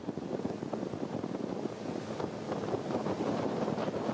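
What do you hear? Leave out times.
A long-tail boat under way, its engine running steadily, with wind buffeting the microphone and water rushing along the hull.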